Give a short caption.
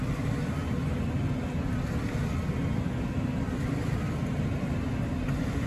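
A tractor engine running steadily under baling load, heard from inside the cab as a constant low drone.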